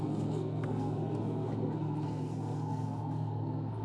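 A small boat's motor running steadily, an even hum with no change in pitch.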